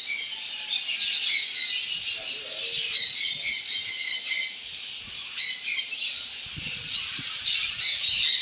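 A flock of small captive parrots chattering and squawking, a dense, unbroken stream of many overlapping high calls.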